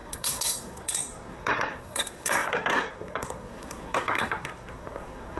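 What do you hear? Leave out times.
Eggs being beaten with chopsticks in a glass bowl: fast runs of rapid clicking against the glass, with scattered single clinks and taps of utensils and glassware in between.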